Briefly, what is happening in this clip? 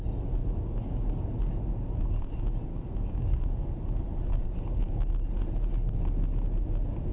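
Steady low rumble of engine and tyre noise inside the cabin of a car driving at road speed.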